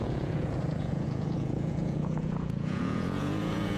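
Motorcycle engine running steadily, with an engine note climbing in pitch from about three seconds in as it revs up.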